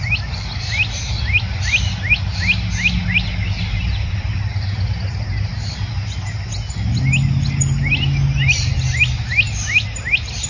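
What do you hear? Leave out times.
Birdsong.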